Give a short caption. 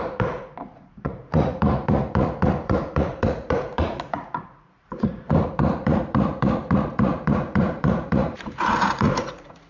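Wooden mallet driving a chisel into a hard elm bowl blank to hollow it out.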